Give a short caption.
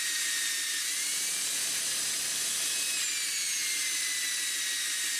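Cummins 5.9 L inline-six turbo diesel running, heard close at the tailpipe, with its HE351VE variable-vane turbo.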